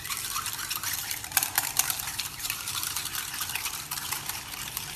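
Cream being beaten by hand with a spring coil whisk in a bowl: fast, wet swishing with a rapid patter of clicks as the wire hits the bowl.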